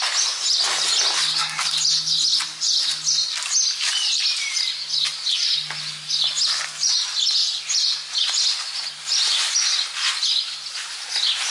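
Small birds chirping and twittering continuously, with one falling whistled note about four seconds in. A few light clicks and knocks and a faint low hum sit underneath.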